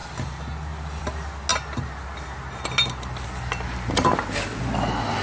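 Sharp metal clinks and taps, about six separate ones, as a pipe tool is worked against a valve spring retainer to seat the valve keepers in a cylinder head, over a low steady hum.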